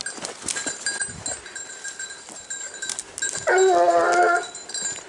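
A hunting hound baying once, a single held call of just under a second about four seconds in, over the crackle of footsteps and brush in the undergrowth.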